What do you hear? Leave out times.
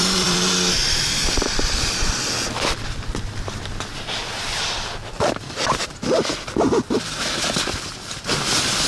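Air rushing from a pump sack through a sleeping pad's inflation valve, with a low buzzing honk as the sack is squeezed.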